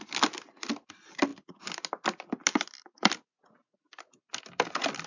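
Clear plastic packaging crackling and crinkling as it is handled: a rapid run of sharp crackles, a pause of about a second past the middle, then more crackling.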